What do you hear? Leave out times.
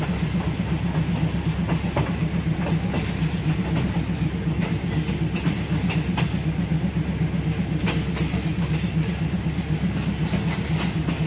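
Passenger train running, heard from on board: steady rumble of the wheels on the rails with faint clicks.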